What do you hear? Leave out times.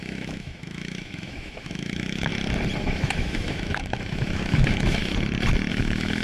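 Small pit bike engine buzzing as it tows a plastic sled across snow, swelling and easing with the throttle. Under it, the sled hisses and scrapes over the snow, with scattered knocks from bumps.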